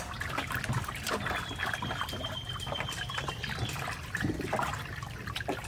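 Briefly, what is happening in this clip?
Hands washing raw chicken wings in a steel bowl of water: irregular splashing, sloshing and dripping.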